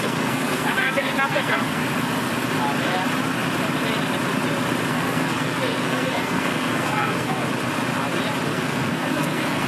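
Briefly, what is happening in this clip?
Busy street-food stall ambience: a steady wash of background crowd chatter and noise around satay skewers grilling over a charcoal grill.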